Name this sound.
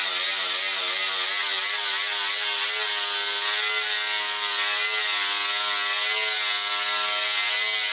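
angle grinder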